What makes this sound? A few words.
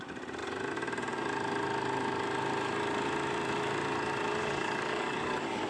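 moped engine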